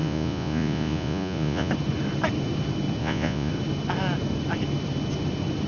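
A steady low rumble of outdoor background noise, with a few faint clicks. A brief laugh comes about three and a half seconds in.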